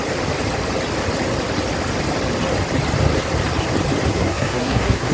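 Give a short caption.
Water falling and splashing down an ornamental rock waterfall, a steady rush with no breaks.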